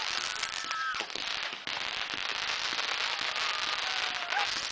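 A 500-gram consumer fireworks cake firing, with dense crackling and popping from its shells. A steady whistle runs for about the first second, and a short falling whistle sounds near the end.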